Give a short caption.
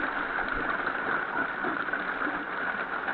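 A steady, even hiss.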